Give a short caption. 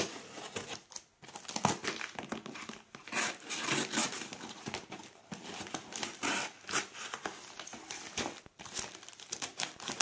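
Clear plastic shipping bag crinkling and a cardboard box rustling as the package is slit with a knife and torn open, in irregular bursts with a few sharp clicks.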